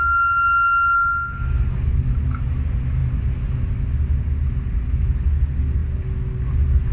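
Steady low rumble of a moored car ferry's engines running. It opens with a high, steady pitched tone that cuts off about one and a half seconds in.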